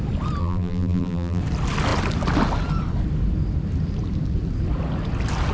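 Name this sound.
waves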